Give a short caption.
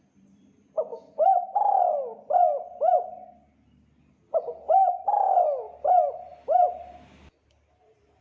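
Spotted dove cooing: six phrases in a row, each a quick series of four or five coos.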